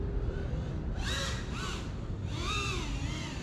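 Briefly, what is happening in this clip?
FPV quadcopter (GEPRC CineLog 35) motors whining, several tones rising and falling together as the throttle changes.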